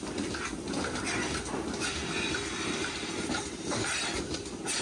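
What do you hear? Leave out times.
Irregular clanks and knocks, metallic in character, over a steady low hum.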